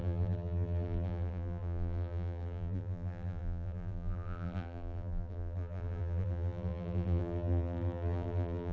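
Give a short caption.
Honda PCX125 scooter's single-cylinder engine heard from inside a full-face helmet, mixed with wind rush.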